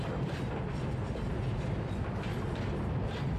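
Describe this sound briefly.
Freight train wagons rolling past: a steady loud rumble of steel wheels on rail, with rapid clickety-clack as the wheels cross the rail joints.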